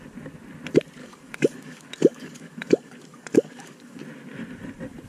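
Catfish clonk struck into the water five times in an even rhythm, about two-thirds of a second apart, each stroke a deep hollow plop with a short gulping sweep in pitch. This is clonking to call catfish up to the bait.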